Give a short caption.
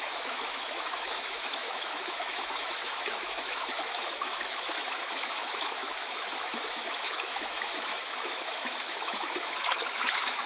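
A shallow stream running over rocks, a steady rush of water. A few brief louder noises break in.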